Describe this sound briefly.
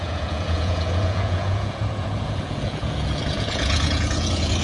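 Classic cars driving past one after another, among them a 1957 Chevrolet and a first-generation Chevrolet Camaro convertible, their engines accelerating as they pull away.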